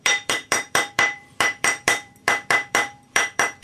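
Rawhide hammer striking a silver ring on a steel ring mandrel, about four sharp blows a second, each leaving the mandrel ringing with a high steady tone. The ring is being rounded up after soldering its join.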